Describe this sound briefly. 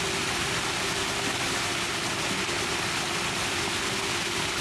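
Steady rush of running water with a faint low hum underneath, unchanging throughout.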